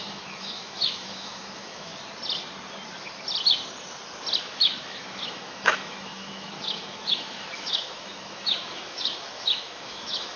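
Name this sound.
level crossing bell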